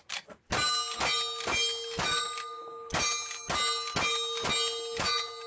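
Lever-action rifle fired in rapid succession, about nine shots at roughly two a second with a brief pause midway, each shot followed by the ringing of struck steel targets.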